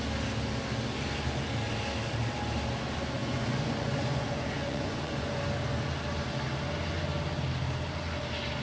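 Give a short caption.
Diesel engine of a Long Island Rail Road DE30AC diesel-electric locomotive working as its train pulls away.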